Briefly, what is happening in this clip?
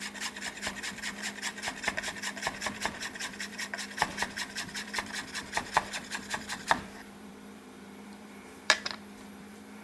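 Chef's knife chopping rolled perilla leaves on a bamboo cutting board. A few handling rubs and taps come first.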